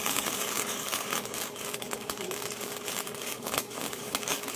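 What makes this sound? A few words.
welding arc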